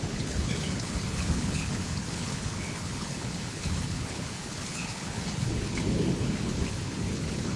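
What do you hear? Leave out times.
Heavy rain falling steadily, with repeated low rolls of thunder rising and fading.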